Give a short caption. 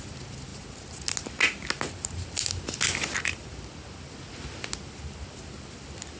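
A thin stick scraping pressed blush powder out of a plastic makeup compact.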